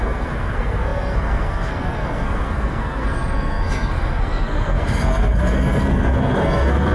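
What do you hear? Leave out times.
City bus engines running in a bus terminal.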